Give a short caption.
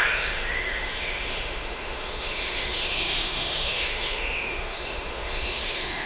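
Bird ambience: many small birds chirping and trilling high throughout.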